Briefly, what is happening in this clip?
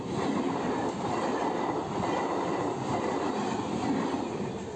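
Indian Railways electric local train (EMU) passing close by: loud running noise of the coaches and wheels on the rails.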